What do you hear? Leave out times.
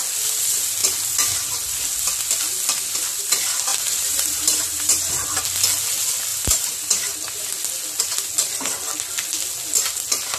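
Sliced onions hitting hot oil in a kadhai and frying with a steady sizzle that starts suddenly, while a spatula stirs them, scraping and clicking against the pan many times.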